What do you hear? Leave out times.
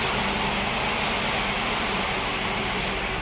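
Miniature park railway train running along its narrow-gauge track with a steady low hum and wheel noise.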